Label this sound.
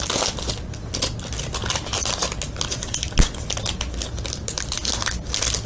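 pack wrapper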